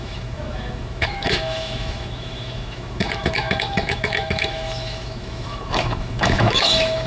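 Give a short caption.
Doorbell push-button pressed again and again.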